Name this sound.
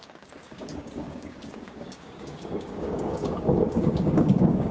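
thunder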